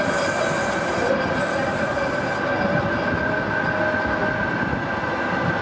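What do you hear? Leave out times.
Metal lathe running steadily with a high whine as it spins a stepped pulley, with a hiss that comes and goes several times from abrasive cloth rubbing the turning metal.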